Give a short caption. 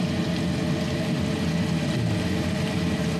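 Cream cheese wontons frying in oil in a skillet: a steady bubbling sizzle.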